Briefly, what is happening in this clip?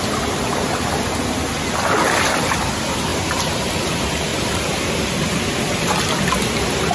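A shallow river running and trickling steadily.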